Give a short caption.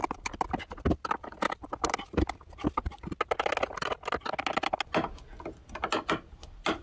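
Hands working copper wires and pliers in a steel electrical junction box: scattered sharp clicks and taps of metal on metal.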